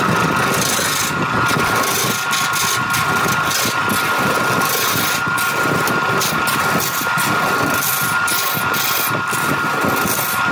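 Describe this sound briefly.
Wood lathe running with a steady high motor whine, over a rough scraping noise dotted with many quick irregular ticks.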